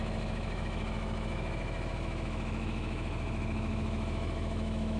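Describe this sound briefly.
A John Deere farm tractor's engine idling steadily.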